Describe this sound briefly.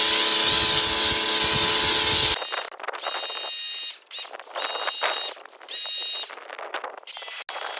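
Electric pressure washer running.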